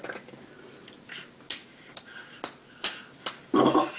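A run of five sharp, light clicks, about two a second, in a quiet room, with a voice starting just before the end.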